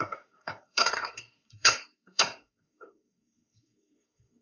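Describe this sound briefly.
Metal spoon clinking against a bowl and metal trays while mayonnaise is spooned onto bao buns.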